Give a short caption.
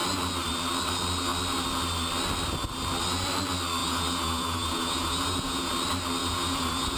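X525 quadcopter's motors and propellers, heard from the onboard camera: a steady whine whose pitch wavers up and down as the throttle changes.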